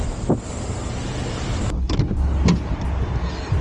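A car running, heard from outside at the open window as a steady low drone, with a click about half a second in and a few knocks around two seconds in.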